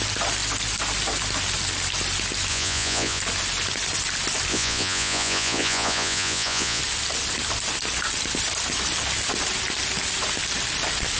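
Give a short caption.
Steady rain falling, with many separate drops heard as small clicks over an even hiss.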